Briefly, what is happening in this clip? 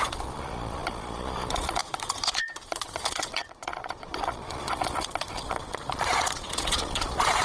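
Airsoft guns firing in rapid bursts: a dense run of sharp clicks and cracks that comes in thicker volleys several times.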